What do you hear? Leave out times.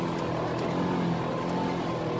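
Off-road vehicle's engine running as it drives along a sandy trail, heard from inside the cab, its pitch rising and falling a little with the throttle.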